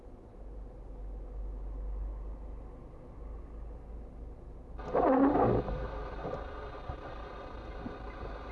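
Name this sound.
windscreen wiper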